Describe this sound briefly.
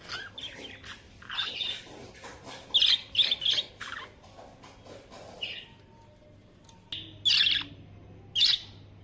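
Pet budgerigars chirping and warbling.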